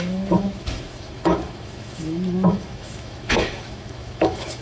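Wooden spoon stirring thick, bubbling latik, coconut milk and brown sugar reduced nearly to a sticky syrup, in a frying pan. A soft sizzle runs under about five knocks and scrapes of the spoon against the pan, roughly a second apart.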